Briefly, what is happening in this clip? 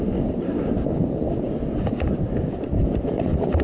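Fat bike riding over snow: a steady low rumble of the wide tyres and wind on the microphone.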